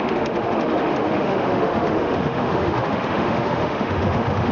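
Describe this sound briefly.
Ridable 1/5-scale miniature freight train rolling past close by, its wheels making a dense rapid clatter on the rails.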